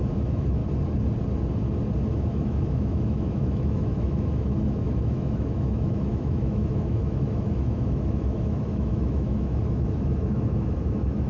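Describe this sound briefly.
Steady cabin hum of an Embraer E190-E2 taxiing with its Pratt & Whitney geared turbofan engines at idle, heard from inside the passenger cabin.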